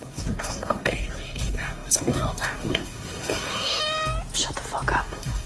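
Hushed whispering with soft rustling and footstep noises, and one short, high, steady-pitched call about three and a half seconds in.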